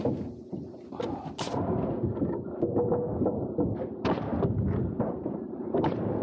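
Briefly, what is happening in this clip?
Pneumatic stick framing nailer driving nails into 2x4 stair lumber: several sharp shots at irregular intervals, over steady jobsite background noise.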